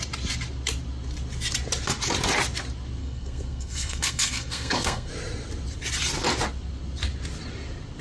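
Pages of a spiral-bound paperback workbook being turned one after another, several faint paper swishes and rustles a second or two apart.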